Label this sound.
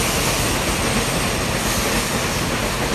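train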